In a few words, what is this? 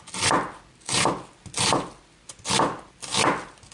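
chopping knife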